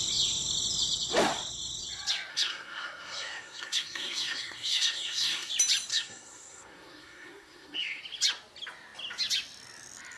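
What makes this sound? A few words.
electric motor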